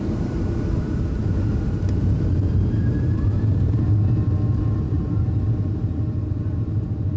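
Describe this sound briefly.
Cabin noise in a Boeing 737-700 waiting and taxiing for takeoff: a steady rumble of its CFM56 turbofans and cabin air.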